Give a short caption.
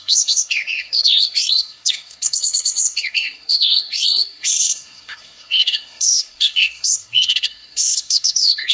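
Oriental magpie-robin singing.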